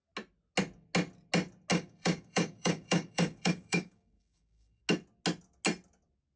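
Hammer blows driving a seized steel post out of a Metcalfe manual potato chipper. A light first tap is followed by eleven sharp metal strikes at about three a second, then a short pause and three more strikes.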